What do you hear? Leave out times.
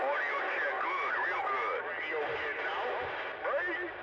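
CB radio loudspeaker carrying several stations keyed up at once: garbled, overlapping voices with the thin, narrow sound of radio audio.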